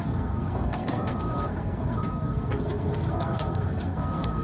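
A single-pitched beep repeating about once a second, each beep about half a second long, over a steady low rumble, with scattered light clicks.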